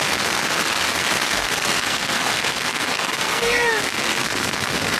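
Steady heavy rain from a storm, falling as an even, dense hiss.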